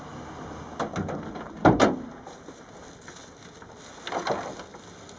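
Gear being handled in the back of a pickup truck: a few knocks and clunks, the loudest a single heavy thump about one and a half seconds in, then more clunks as dry-grass blind covers and metal poles are moved in the truck bed.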